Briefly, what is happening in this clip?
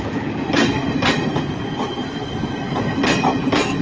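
Passenger train coaches rolling past at moderate speed.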